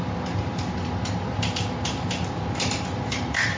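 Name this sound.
clam slapping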